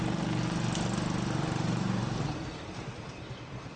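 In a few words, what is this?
moped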